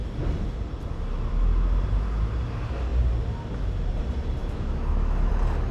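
Street traffic: a motor vehicle driving past on the road, its engine and tyre noise swelling about one and a half seconds in and again near the end.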